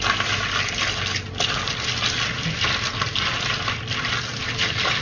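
Plastic bag crinkling and rustling steadily as it is squeezed and worked by hand around marinating chicken.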